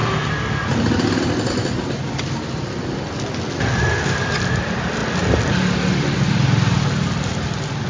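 Street traffic: motor vehicle engines running and passing, the low hum swelling about a second in and again near the end.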